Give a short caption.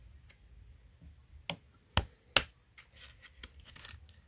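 A hard plastic trading-card case being handled: a few sharp plastic clicks.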